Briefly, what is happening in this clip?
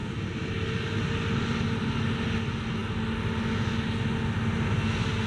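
A JCB Fastrac tractor engine runs under load pulling a trailer.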